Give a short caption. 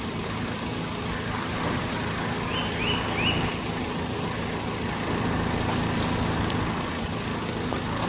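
Road vehicles idling at a closed level crossing, a steady low engine hum.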